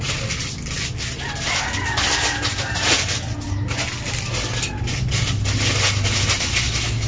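Close-miked chewing and mouth sounds: a dense, irregular run of wet clicks and smacks while food is eaten, over a steady low hum.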